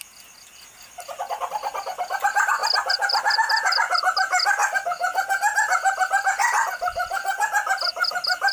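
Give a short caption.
Female common palm civet in heat calling.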